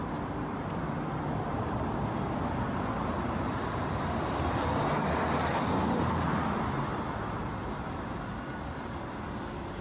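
Street traffic noise, with one car passing close by about five and a half seconds in, its noise swelling and then fading away.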